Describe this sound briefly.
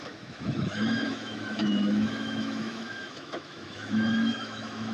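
Hitachi WH04D wheeled excavator's engine running as the machine works and drives over rough dirt.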